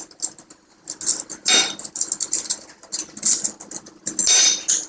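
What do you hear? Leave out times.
Hands handling small metal light-fixture parts and wires: irregular light clicks, taps and rustling as the lamp wires are fed through a threaded metal bolt, with a few louder clatters.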